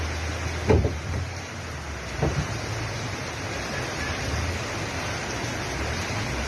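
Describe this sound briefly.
Steady rushing noise of a flash flood and debris flow.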